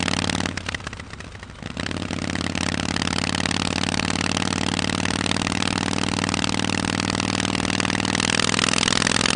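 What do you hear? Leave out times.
Harley-Davidson Forty-Eight's 1200 cc V-twin running through a Vance & Hines aftermarket exhaust while riding.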